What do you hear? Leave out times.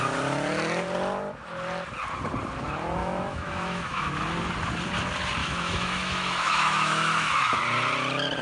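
Subaru WRX drift car sliding: the engine revs up and down again and again while the tyres squeal in long screeches.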